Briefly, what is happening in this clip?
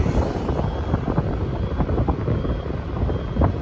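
Heavy wind buffeting on the microphone of a moving vehicle, a constant gusty rumble over road and traffic noise.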